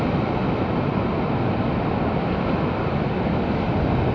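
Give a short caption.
Pacific surf breaking over coastal rocks: a steady roar of waves and foam, with wind buffeting a microphone that is covered in tape.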